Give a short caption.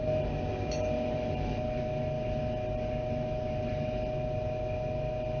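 Steady machine hum with one constant tone, with a few light clinks of laboratory glassware.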